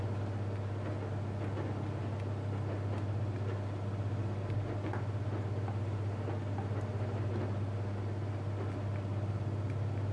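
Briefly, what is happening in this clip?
A steady low electrical hum.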